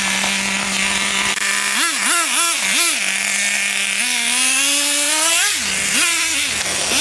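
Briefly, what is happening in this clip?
Traxxas T-Maxx 2.5 nitro RC truck's small two-stroke glow engine revving in repeated throttle blips. The pitch rises and falls sharply several times and settles back to a steady idle in between.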